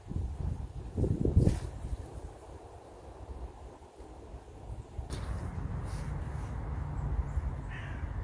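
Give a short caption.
Outdoor sound at the water's edge while a fishing rod is handled and cast.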